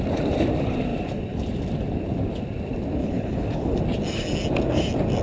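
Steady low rumble of wind buffeting the microphone over choppy sea, with water lapping at the hull of a small open boat.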